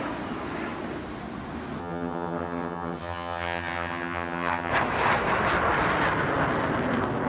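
Jet aircraft engines flying a smoke-trailing aerobatic display overhead: a continuous engine roar that dips briefly about three seconds in, then grows louder.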